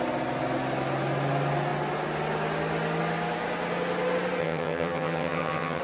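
Toyota 1HD-FTE straight-six turbo-diesel in a LandCruiser, pulling under full load on a chassis dyno, with its pitch climbing steadily as the revs rise. Near the end the pitch drops as the run eases off. A steady rush comes from the tyres spinning on the dyno rollers.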